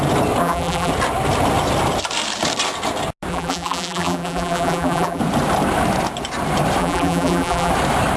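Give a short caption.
Weimer HN200 firewood processor running under load, cutting and splitting logs: a loud steady machine drone with wood cracking and crushing through it.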